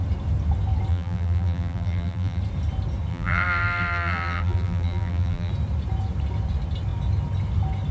[Hi-MD-recorder Sony MZ-NH900, Beyerdynamic MCE 82]